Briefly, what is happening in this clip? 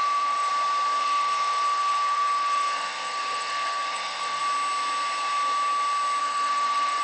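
HVLP turbine paint-spray unit running steadily while its gun sprays liquid rubber dip: a constant high whine over a rush of air.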